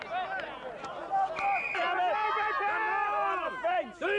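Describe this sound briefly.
Many voices shouting and calling out at once, overlapping throughout, from the people on the sideline of an amateur American football game.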